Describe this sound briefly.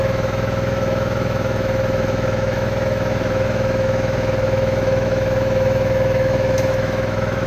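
A small engine running steadily at constant speed: an even, unbroken hum that holds one pitch.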